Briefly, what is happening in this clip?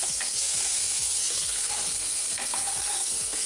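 Boiled baby potatoes sizzling in hot oil in a frying pan while a spatula stirs them.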